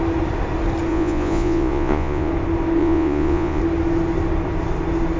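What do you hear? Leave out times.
Seibu 2000 series electric train running, heard from inside the car: a steady motor whine that climbs slowly in pitch and grows a little louder as the train gathers speed, over rumbling wheel and track noise.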